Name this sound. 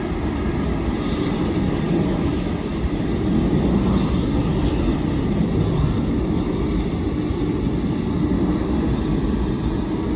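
jet engine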